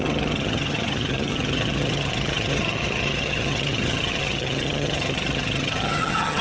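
Off-road vehicle's engine running steadily with a fast, even pulse while riding a dirt trail.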